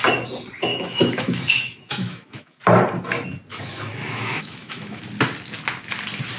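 People eating cream-filled tompoes pastries messily: wet chewing, smacking and munching, with cutlery clinking on plates and a sharp knock about two and a half seconds in.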